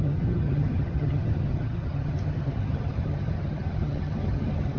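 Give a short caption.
A car driving along a street, heard from the car itself: a steady low rumble of engine and road noise.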